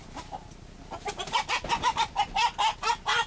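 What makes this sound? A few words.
chicken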